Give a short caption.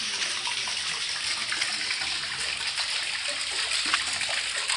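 Water running and trickling into a garden pond, a steady noisy wash.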